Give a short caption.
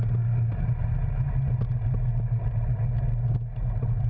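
Arctic Cat Wildcat Sport side-by-side's engine running steadily at a constant low drone as the machine drives along a rough dirt trail.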